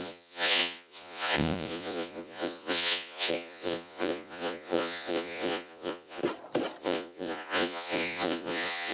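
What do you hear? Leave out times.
Marker scribbling back and forth on paper close to the microphone.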